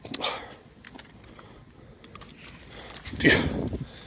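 An Alaskan malamute sniffing along the ground, with small scattered clicks. Near the end comes a short, loud rush of breath.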